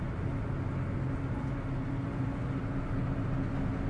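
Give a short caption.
Steady low drone of a ferry's engines, a constant hum over a rushing noise, swelling slightly now and then.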